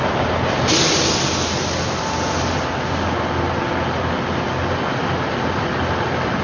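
A Northern multiple-unit train with a low steady hum. About half a second in, a sudden loud hiss of released compressed air lasts around two seconds, typical of a train's air brakes.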